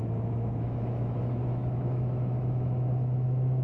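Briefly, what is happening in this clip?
Suzuki GSX650F's inline-four engine running at a steady, constant pitch while cruising, under a steady rush of wind.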